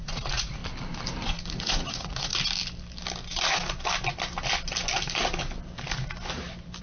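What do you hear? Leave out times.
Foil wrapper of a 2020 Panini Legacy Football card pack being torn open by hand, crinkling and crackling.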